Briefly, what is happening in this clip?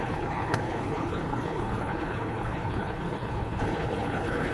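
Steady running noise of a car heard from inside its cabin.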